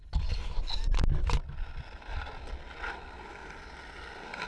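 Skateboard wheels rolling over asphalt: a loud rumbling stretch with two sharp knocks about a second in, then a steady, quieter roll.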